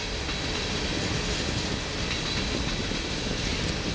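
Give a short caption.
Coal train's open hopper cars rolling past in a steady rumble of wheels on rail, with the clickety-clack of wheels over rail joints.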